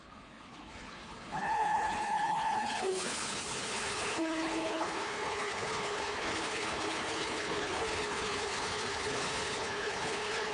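WAP4 electric locomotive horn sounding as the train rushes past at speed: one long high blast about a second in, ending in a short downward slide, then a shorter, lower note about four seconds in. After the horn, the steady rush and clickety-clack of the passenger coaches passing at speed continues.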